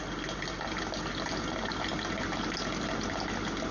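Coffee trickling from a single-serve coffee maker into a ceramic mug, a steady pouring sound dotted with small drips, over a low steady hum from the brewer.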